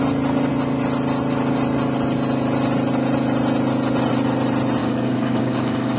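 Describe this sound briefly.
Victory Kingpin V-twin motorcycle engine running at road speed, with wind and road noise.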